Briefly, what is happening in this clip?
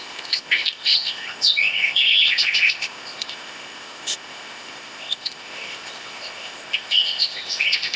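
Several songbirds singing in a forest chorus: rapid chirp series, trills and a held whistled note, one phrase after another, over a faint steady hiss of running stream water.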